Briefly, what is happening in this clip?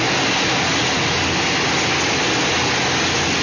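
Rotary hot-fill juice bottling machine running at production speed: a steady, loud mechanical din with a strong hiss and a low hum underneath.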